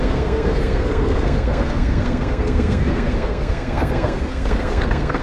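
Mountain bike ridden fast over a rough dirt trail: a steady rumble of tyres and wind on the action camera's microphone, with scattered clicks and rattles from the bike.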